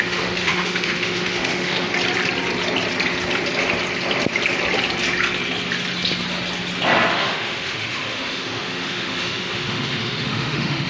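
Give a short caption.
Water curtain running down a glass pane: a steady rush of falling water, with a low steady hum underneath.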